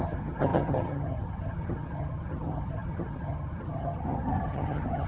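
Hankyu 1300 series electric train running between stations, heard from inside the car: a steady low rumble of wheels on rail, with two brief knocks, one about half a second in and one at the end.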